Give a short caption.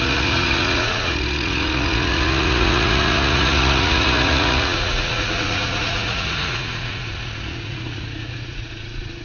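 X19 super pocket bike's small engine, heard from on the bike with wind rush.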